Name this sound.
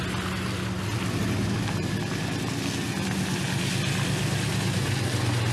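truck engine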